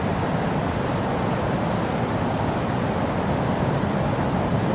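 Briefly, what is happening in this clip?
Ocean surf breaking on a sandy beach: a steady, even roar of waves with no separate crashes standing out.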